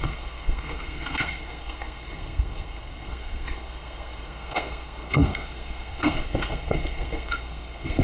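A few scattered sharp clicks and light knocks from needle-nose pliers and a computer logic board being handled on a bench, the loudest about halfway through with a dull thud under it.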